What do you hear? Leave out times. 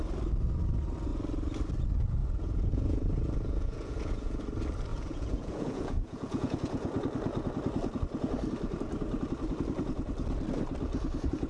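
A sport ATV's engine running as the quad is ridden over a rocky trail.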